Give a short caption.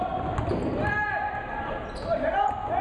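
A basketball bouncing on a hardwood gym floor as it is dribbled up the court, with players and spectators calling out in a large gym.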